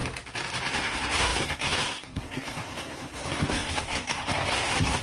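Packaging rustling and crinkling irregularly, with small knocks, as hands dig through a box of wax melts.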